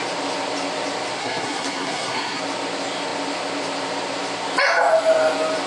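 Pug lets out one loud, drawn-out bark about five seconds in, over the steady hum of a kitchen exhaust fan.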